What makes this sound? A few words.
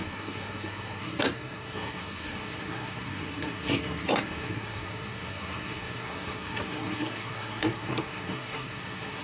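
Rubik's cube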